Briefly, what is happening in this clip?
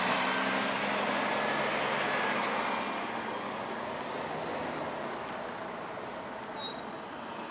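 Street traffic noise.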